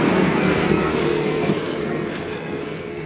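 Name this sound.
traffic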